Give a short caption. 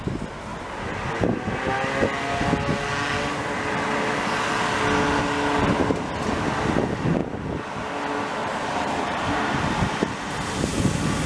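Electric low-floor trams passing on street track. The first gives a steady whine over wheel-on-rail rumble, falling slightly in pitch.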